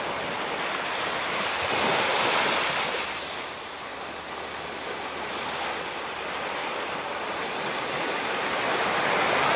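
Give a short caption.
Ocean waves breaking and washing over a rocky shore.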